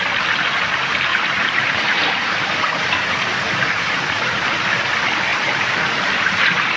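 Steady rushing noise, like running water, holding an even level throughout.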